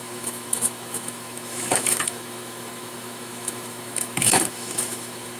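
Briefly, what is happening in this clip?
Hands handling satin ribbon petals and a hot glue gun: soft rustles and small clicks.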